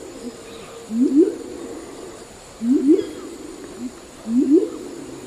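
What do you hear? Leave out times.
Violaceous coucal calling.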